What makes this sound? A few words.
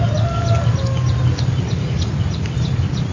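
bird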